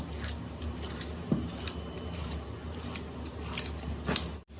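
Pizza cutter wheel rolling through a slab of thick slime, scoring it in lines, with scattered sharp sticky clicks as the blade presses into and lifts off the slime. The sound drops out for an instant near the end.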